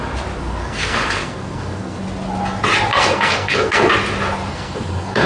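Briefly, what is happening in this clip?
Plastic bowl knocked and scraped as beaten egg whites are emptied out of it into the stand mixer's bowl of cake batter, with the mixer switched off. There are a few short clusters of knocks.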